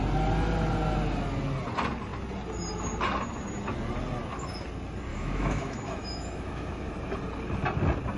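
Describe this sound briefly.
Volvo garbage truck with a Superior Pak automated side-loader body: the diesel engine runs with a hydraulic whine as the arm grips a wheelie bin and lifts it up to tip, with clanks and knocks from the arm and bins.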